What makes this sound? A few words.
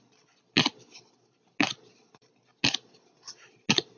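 trading cards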